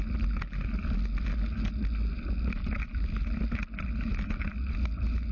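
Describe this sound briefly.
Loud, steady rumble of wind and trail noise on a GoPro mounted on a mountain bike riding fast down a rocky dirt singletrack, with constant small clicks and knocks as the bike jolts over stones.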